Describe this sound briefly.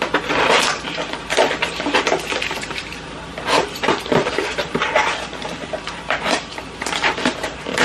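Cardboard shipping box being torn open by hand: irregular ripping, scraping and knocking of the cardboard and its tape strip as the flaps are pulled back.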